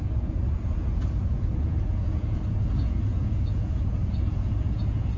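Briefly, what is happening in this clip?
Steady low rumble of a bus's engine and road noise, heard from inside the cab while cruising on a highway.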